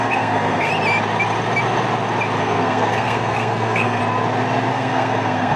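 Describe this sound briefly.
Tractor engine working hard under load in mud.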